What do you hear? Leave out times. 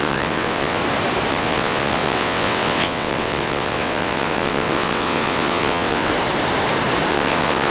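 Dudh Koshi, a fast glacial mountain river, rushing over boulder rapids: a steady, unbroken wash of water noise.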